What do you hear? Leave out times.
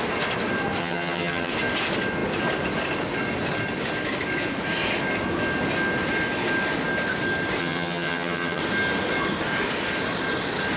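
Loaded freight train of covered grain hopper cars rolling past close by: a steady rumble of steel wheels on rail with occasional clicks, and a steady high-pitched squeal from the wheels held throughout.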